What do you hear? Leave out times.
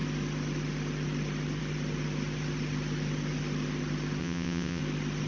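Steady electrical hum with several fixed tones under a constant hiss, typical of a remote wildlife camera's audio feed.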